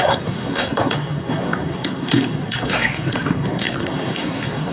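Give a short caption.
Close-up mouth sounds of two people eating rice and fish curry with their hands: chewing and smacking, broken by scattered sharp clicks.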